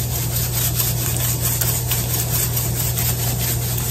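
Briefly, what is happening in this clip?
Ground pepper shaken from a tin over a skillet, a faint scratchy ticking, over a steady low hum.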